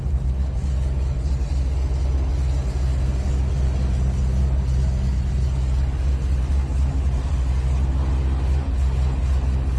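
Dodge Coronet's 440 V8 idling steadily, heard from inside the cabin, with the hiss of car-wash water spray and brushes over it.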